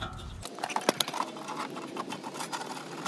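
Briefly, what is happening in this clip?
Light, scattered metal clicks and scrapes as a C-frame ball joint press is fitted over the lower ball joint on the steering knuckle.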